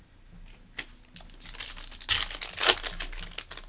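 A Panini Revolution basketball card pack's wrapper being torn open and crinkled, a dense crackle loudest about two to three seconds in. Light clicks from cards being handled come before and after it.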